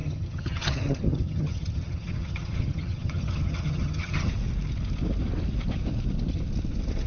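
Wind buffeting a rider-mounted action camera's microphone as a mountain bike descends a dirt singletrack at speed, a steady loud rumble with scattered knocks and rattles from the bike over bumps.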